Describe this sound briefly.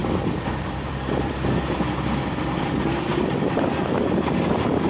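An off-road vehicle's engine running as it drives along a rough, sandy dirt trail, with the body rattling and knocking over the bumps. The engine note shifts with the throttle.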